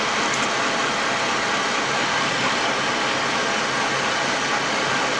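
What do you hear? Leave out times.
Steady drone of a LAV III armoured vehicle's diesel engine and running gear, heard from inside the hull.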